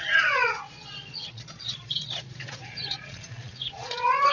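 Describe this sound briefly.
Two drawn-out animal cries.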